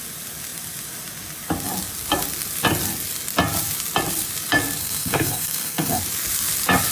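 Sliced carrots and broccoli sizzling in a fry pan, with a steady high hiss. From about one and a half seconds in, a wooden spoon stirs them, knocking and scraping against the pan about one and a half times a second.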